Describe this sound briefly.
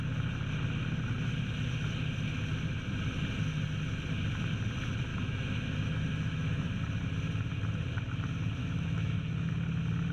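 Honda VTX 1300's V-twin engine running steadily while riding at road speed.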